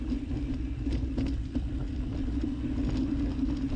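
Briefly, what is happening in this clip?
Mountain bike riding down a dirt singletrack, heard from the bike: a steady rumble of tyres and wind on the microphone under a constant low buzz, with occasional light clicks and rattles over bumps.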